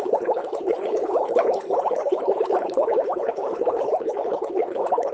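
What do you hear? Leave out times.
Water bubbling steadily: a dense, unbroken run of small bubble pops.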